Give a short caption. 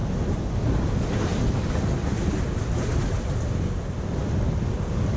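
Waves washing and splashing against the rocks of a jetty, with wind rumbling on the microphone.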